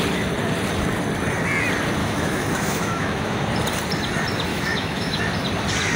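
Steady wind and choppy harbour water rushing on the microphone, with a faint run of short high chirps in the second half.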